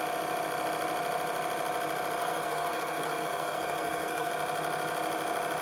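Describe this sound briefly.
Sidewinder CNC lathe turning a long round workpiece, its spindle drive running with a steady whine while a RicoCNC cutter takes a continuous cut.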